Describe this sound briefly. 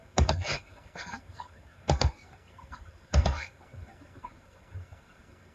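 Computer mouse clicking: faint, short sharp clicks at irregular intervals, about six in all, some in quick pairs, as menu items and drawing points are picked.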